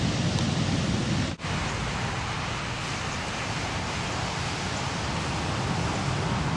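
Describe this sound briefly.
Ocean surf breaking in a steady wash of noise.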